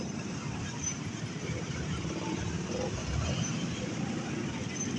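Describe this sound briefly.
Motorcycle running through city streets, its engine mixed with steady road and wind noise and passing traffic.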